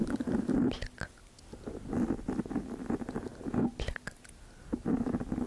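Soft whispering close to a foam-covered microphone, broken by sharp mouth and lip clicks, with a quieter pause a little after a second in.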